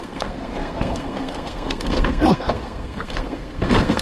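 Mountain bike riding over slickrock sandstone: tyres rolling and the bike rattling and knocking over bumps and ledges, with wind rushing over the camera's microphone. A short tone drops steeply in pitch about halfway through.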